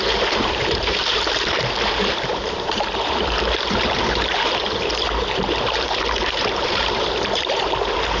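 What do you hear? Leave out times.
Rough, choppy sea water splashing and slapping against a sea kayak's hull in heavy rollers, with gusts of headwind buffeting the microphone.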